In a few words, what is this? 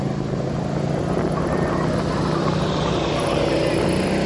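ATV engine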